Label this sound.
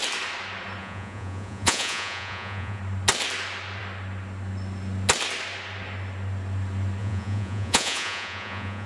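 rifle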